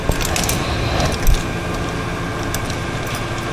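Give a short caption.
Suzuki V-Strom V-twin idling quietly, with a few light clicks and knocks scattered over it.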